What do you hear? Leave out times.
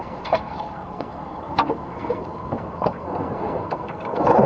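Water lapping and sloshing against a small boat, with scattered light knocks and clicks of gear on the hull.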